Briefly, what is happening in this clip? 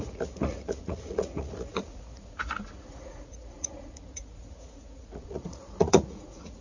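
Hand screwdriver driving screws into the plastic handle housing of a hammer drill.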